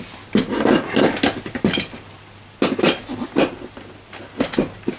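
Scattered knocks and clinks of metal parts and tools being handled on a large RC monster truck's chassis during assembly. They come in short clusters about a second in, around three seconds in and near the end.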